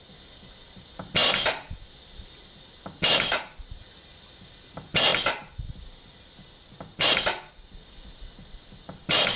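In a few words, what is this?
gas booster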